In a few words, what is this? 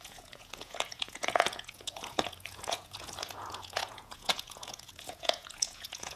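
dog chewing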